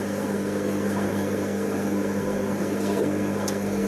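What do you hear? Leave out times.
Siemens IQ1430 front-loading washing machine washing a full load: the drum tumbles the laundry with water sloshing over a steady motor hum.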